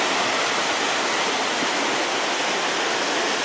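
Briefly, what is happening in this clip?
Loud, steady rush of a mountain waterfall pouring down a steep rock face.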